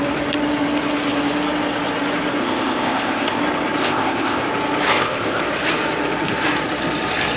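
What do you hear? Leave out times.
Ford Falcon engine idling steadily, its exhaust running quietly through a newly fitted Walker muffler.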